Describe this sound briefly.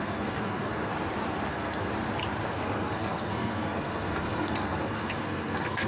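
A person eating rice and curry by hand off a banana leaf: chewing and mouth sounds, with small clicks of fingers working the rice on the leaf, over a steady background hiss.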